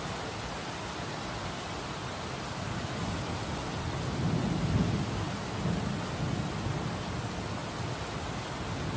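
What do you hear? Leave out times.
Heavy rain pouring steadily onto a hard surface, a dense even hiss.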